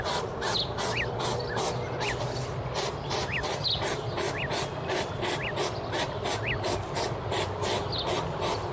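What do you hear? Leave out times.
Hedgehog snuffling as it forages.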